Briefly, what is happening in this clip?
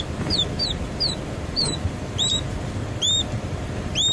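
Newly hatched quail chick peeping.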